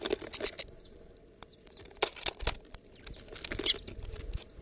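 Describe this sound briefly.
Sparrow pecking and rummaging in sunflower seeds inside a plastic-bottle feeder, close up: irregular clicks and rattles of seeds knocked against the plastic, with rustling.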